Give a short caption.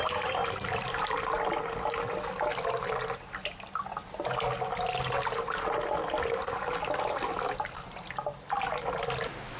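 Water running from a bathroom sink tap as hands scoop it and splash it over the forearms and face, with irregular splashes.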